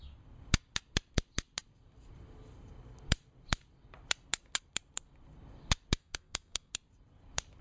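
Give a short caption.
Flintknapping: a rounded hammerstone tapping and scraping along the edge of a flint biface, giving sharp stone-on-stone clicks in quick clusters, with a few heavier knocks.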